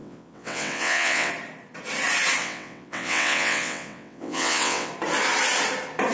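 A steel plastering spatula scraping wet plaster across a concrete wall, about six separate strokes roughly one a second.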